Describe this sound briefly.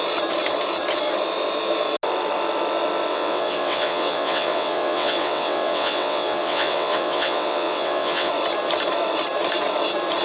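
Forging press running steadily as it squeezes a glowing damascus steel billet: a continuous mechanical whir with fast fine ticking.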